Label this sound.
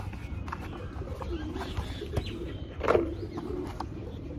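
pigeon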